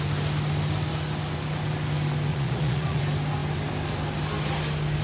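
Steady mechanical drone with a strong, constant low hum over a noisy background.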